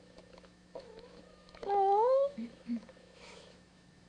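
Domestic cat meowing: one drawn-out meow, rising then falling, about two seconds in, after a fainter short call about a second in, followed by two short low sounds.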